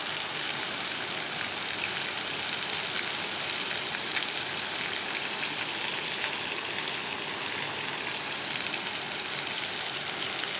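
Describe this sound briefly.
Heavy rain falling steadily onto floodwater, a continuous dense hiss that does not let up.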